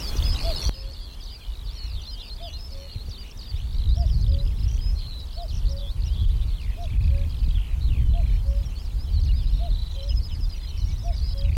Drents-Friese Wold 3a - Silence#3a